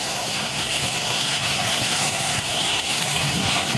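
Electric sheep-shearing handpiece running steadily as its comb and cutter work through the sheep's wool.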